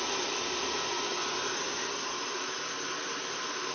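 Handheld hair dryer running steadily as it blows long hair dry: an even rush of air with a faint steady whine.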